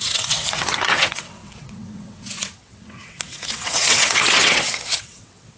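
Glossy magazine pages being turned by hand, rustling and crinkling in two bursts, the second, about three seconds in, the louder.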